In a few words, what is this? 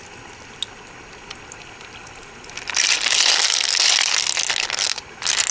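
water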